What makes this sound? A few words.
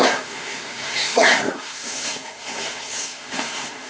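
breathing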